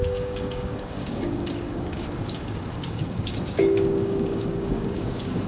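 Kalimba notes plucked slowly and left to ring and fade, with a new note about a second in and a louder one about three and a half seconds in, over steady rain pattering and dripping.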